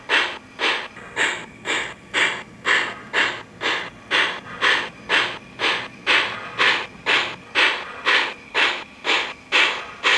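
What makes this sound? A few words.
model train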